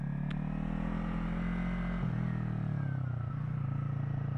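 Yamaha YZF-R3's parallel-twin engine under way: the revs climb and hold. About two seconds in the note breaks briefly, then the revs fall away and settle into a steady lower note.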